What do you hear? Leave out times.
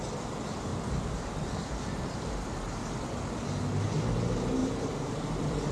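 Car engine and road noise from a slowly moving car.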